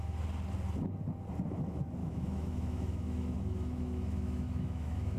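Heavy thunderstorm rain falling on a car, heard from inside the cabin, over the steady low drone of the car running.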